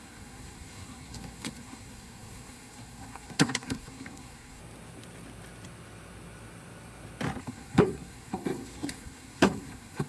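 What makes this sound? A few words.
airbox clips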